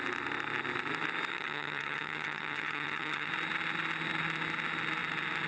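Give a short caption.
DJI Flame Wheel quadcopter's electric motors and propellers running in flight, heard from the camera on the frame: a steady buzz over propeller-wash hiss. The pitch wavers up and down with throttle changes during lift-off and early flight.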